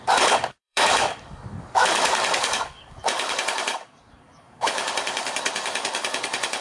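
A P90-style BB gun firing on full auto in six bursts of rapid shots at about fourteen a second. The bursts are mostly short, and the longest lasts about two and a half seconds, about halfway through.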